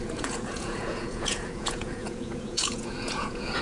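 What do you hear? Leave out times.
Close-miked eating sounds: a scatter of soft clicks and smacks from chewing and from rotisserie chicken being pulled apart by hand.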